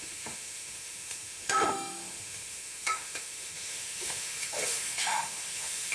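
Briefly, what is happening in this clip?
Julienned carrots and green capsicum sizzling as they stir-fry in oil in a metal pot, with a spatula scraping and knocking against the pot now and then.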